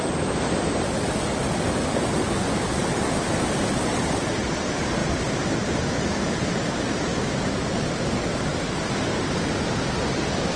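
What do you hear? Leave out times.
River rapids in high spring water rushing over rocks: a steady, loud, even roar of whitewater.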